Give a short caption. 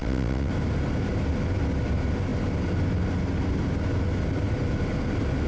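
Orion VII compressed-natural-gas transit bus heard from inside the cabin, its engine idling with a steady low rumble while stopped.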